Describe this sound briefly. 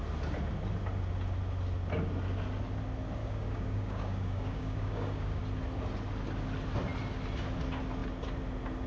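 Heavy diesel machinery running steadily, with scattered clanks and rattles of scrap metal as a grapple works the pile.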